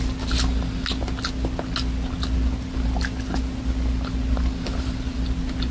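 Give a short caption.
Close-miked chewing of soft kiwi fruit: scattered wet mouth clicks and smacks over a faint steady hum.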